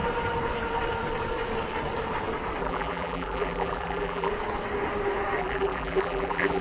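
Riding noise of a loaded touring bicycle rolling on asphalt: wind rushing on the microphone and a steady hum that sinks slowly in pitch.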